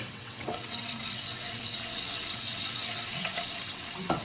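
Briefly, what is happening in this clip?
Chopped ginger sizzling in hot oil in a wok.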